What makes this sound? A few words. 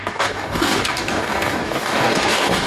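plastic bag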